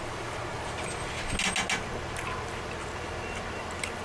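Someone chewing a Nashville hot chicken wing: quiet eating sounds, with a short cluster of three crackly clicks about one and a half seconds in, over a low steady hum.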